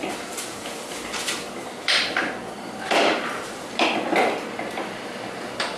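A handful of sharp metallic clinks and clanks from hand tools and parts being handled at a motorcycle's front wheel and fork bottoms, irregularly spaced, the loudest about three seconds in.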